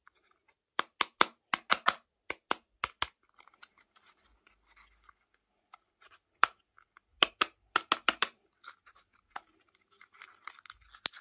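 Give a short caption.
Candy packaging being opened by hand: a small cardboard toy-and-candy box and its crinkly wrapping are rustled and torn. Two quick runs of sharp clicks come first.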